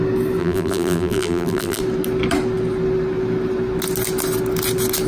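Light, scattered clicks and crinkles of a foil Pokémon booster pack and trading cards being handled, with a quick run of clicks about three and a half seconds in. A steady hum runs underneath.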